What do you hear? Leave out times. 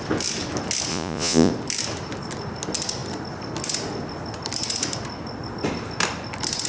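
Ratchet wrench clicking in about eight short bursts of rapid clicks, tightening the clamp bolts of a clutch lever mount on an ATV handlebar.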